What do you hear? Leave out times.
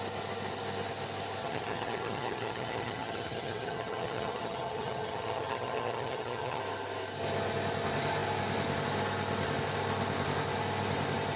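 Bench belt sander running with a steady motor hum.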